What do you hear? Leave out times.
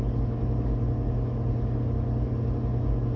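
Steady low hum of room tone, unchanging throughout, with several faint steady tones above it.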